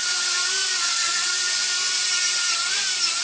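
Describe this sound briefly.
Angle grinder with a twisted-knot wire wheel scrubbing rust off the steel blade of an old meat axe: a steady motor whine over the hiss of wire on metal, its pitch wavering slightly.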